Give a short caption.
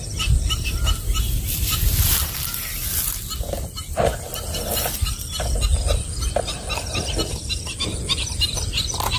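Outdoor lakeside ambience: birds calling in series of short repeated notes, with wind rumbling on the microphone and occasional handling clicks.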